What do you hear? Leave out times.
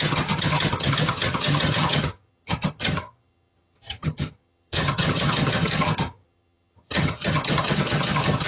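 Brother Charger 11 portable manual typewriter being typed on fast: dense runs of clattering keystrokes and typebar strikes, broken by several short silences.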